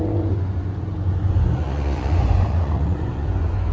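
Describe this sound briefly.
A string of cars pulling away one after another, each engine revving up and accelerating, its rising note heard several times over as one car after another drives off.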